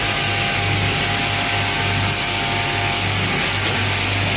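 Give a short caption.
Automatic coil nail welding machine running steadily, welding nails onto wire and winding them into coils: a continuous mechanical noise over a steady low hum.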